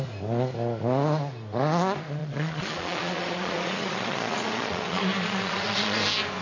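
1997 VW Golf 3 Kit Car's naturally aspirated 2.0-litre straight-four rally engine, its revs rising and falling quickly about twice a second under throttle. From about three seconds in it holds a steady note under a loud rushing noise as the car goes past.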